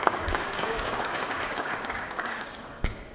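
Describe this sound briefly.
A room full of people applauding.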